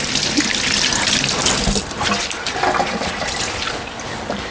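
Kitchen tap running into a stainless steel sink while hands are washed under it, water splashing and trickling; the flow is strongest in the first two seconds and then eases off.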